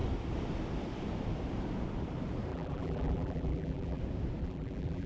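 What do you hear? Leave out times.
Steady rush of ocean surf breaking against a rock seawall at high tide, mixed with wind buffeting the microphone of a moving bike camera.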